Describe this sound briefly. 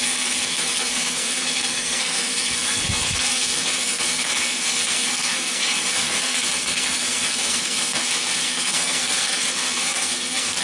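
Electric arc welding on a metal frame.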